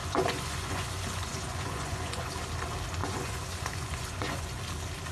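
Eggs, canned tuna and onions sizzling in hot oil in a frying pan while a wooden spatula stirs and scrapes through them, knocking lightly against the pan a few times, loudest about half a second in.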